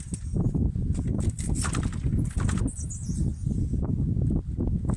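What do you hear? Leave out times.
Wind buffeting the microphone as a homemade vertical-axis wind turbine turns, its bicycle-wheel rim running on a skateboard wheel that drives the generator. There is a loud, uneven low rumble with irregular rattling bursts.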